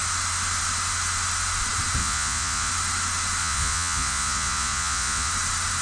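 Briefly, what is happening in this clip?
Steady radio static from the aircraft's air-band radio feed.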